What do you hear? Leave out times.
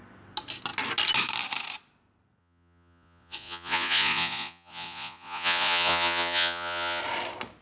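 Metal 10-dollar coins passing through a JY-922 coin acceptor and clinking down onto a pile of coins below.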